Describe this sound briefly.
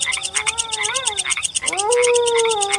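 Wolf howling.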